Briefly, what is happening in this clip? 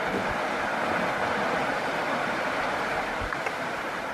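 The flooding Tisza river rushing past in a steady, even wash of water noise, with a few faint ticks.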